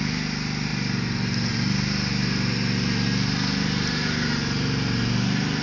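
Riding lawn mower's engine running steadily while it tows a small cart of riders.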